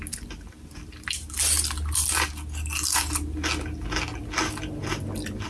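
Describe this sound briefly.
A person chewing and crunching Lay's Limón lime-flavoured potato chips: a run of many short, crisp crunches.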